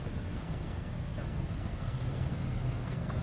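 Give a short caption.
Steady street traffic noise, with a few short knocks of a knife on a wooden chopping block as chicken is cut.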